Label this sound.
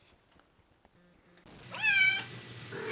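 cat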